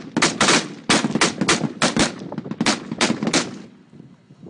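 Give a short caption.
Gunfire from many weapons firing at once along a range firing line, some of them shooting tracer rounds. The shots are rapid and overlapping.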